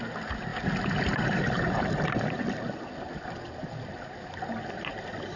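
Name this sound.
scuba bubbles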